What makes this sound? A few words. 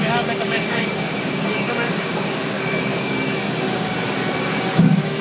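construction rig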